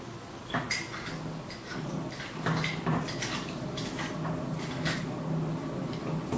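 A spoon and glass clinking at a water cooler's tap, with several sharp clinks over a low, steady hum.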